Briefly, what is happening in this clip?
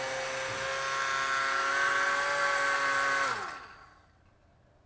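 The small battery-powered DC motors of a 3D-printed bubble blower run with a steady whine, driving the propeller fan and the geared drive to the bubble wheel.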